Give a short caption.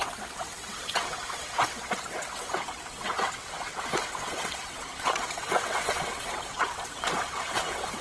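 American Pit Bull Terrier swimming: water splashing and trickling in many short, irregular spurts as it paddles.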